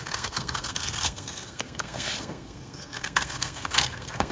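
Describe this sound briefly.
Snap-off utility knife blade shaving and scraping a block of pressed crunchy powder, with flakes breaking off and crumbling: a quiet, close run of short crisp scrapes and crackles, one after another.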